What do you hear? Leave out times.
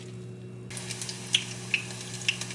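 Battered perilla leaves deep-frying in hot oil, the oil sizzling on and off between quieter stretches with light clicks of wooden chopsticks. All of it sits over a steady low hum.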